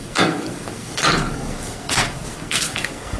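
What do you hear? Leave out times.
Footsteps climbing a staircase.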